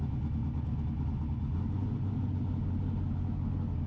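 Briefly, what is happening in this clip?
Turbocharged small-block Ford V8 in a Fox-body Mustang drag car revving.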